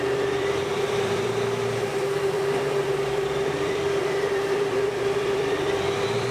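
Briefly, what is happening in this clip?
AAV7 amphibious assault vehicle's engine running steadily as the vehicle drives through the water, a constant hum over lower tones that shift up and down.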